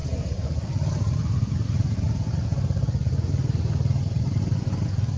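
Low, steady background rumble with a faint hiss above it, a little stronger from about a second in.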